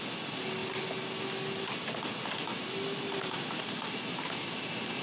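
Irregular clicks of a computer keyboard and mouse, single ones and quick little clusters.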